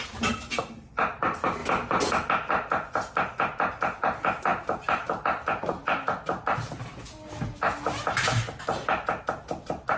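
Broad-bladed knife chopping red onion on a wooden cutting board: quick, even strokes about four to five a second, starting about half a second in, with a short break about two-thirds of the way through before they resume.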